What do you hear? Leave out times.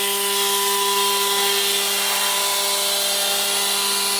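HSD automatic-tool-change router spindle on a CNC router spinning up.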